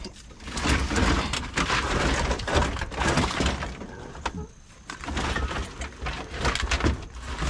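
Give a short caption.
Wiring harness of an old Toyota pickup being pulled and worked out of the stripped cab: a continuous, irregular jumble of scraping, rustling and clattering as the wires and plastic connectors drag and knock against the metal.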